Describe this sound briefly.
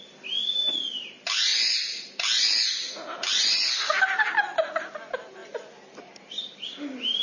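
Indian ringneck parakeet calling.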